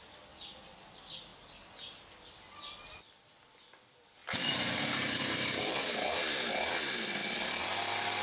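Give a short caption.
Petrol chainsaw, a Champion, running at high revs as it cuts through a sawn timber beam.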